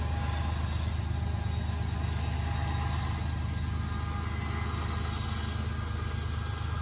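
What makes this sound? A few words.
engine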